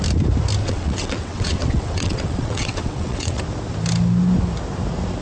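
Short sharp clicks from hand tools working on a metal chimney brace, coming roughly every half second at an uneven pace, with a brief low hum about three and a half seconds in.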